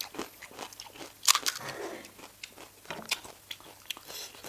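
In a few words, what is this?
chewing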